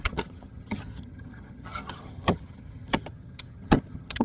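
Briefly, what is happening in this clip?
Irregular sharp clicks and knocks from a phone being handled around a Honda CR-V's centre console and cup holder, over a low steady rumble.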